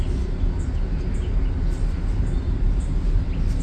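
A steady low rumble, with faint bird chirps scattered through it.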